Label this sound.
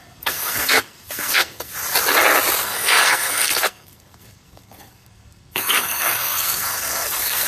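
garden hose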